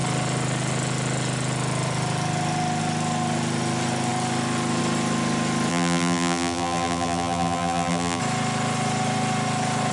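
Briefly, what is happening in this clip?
Lincoln Weldanpower AC/DC gas-powered welder generator running steadily, its engine drone topped by a constant high whine. The generator is running and making power with its repaired slip ring epoxied back onto the armature.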